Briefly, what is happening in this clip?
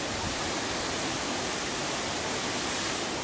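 Wind: a steady, even hiss with a few soft low gusts buffeting the microphone.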